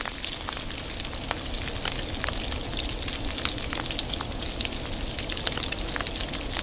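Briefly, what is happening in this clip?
Bacon sizzling in a steel frying pan: a steady hiss of hot fat with frequent sharp pops and crackles throughout.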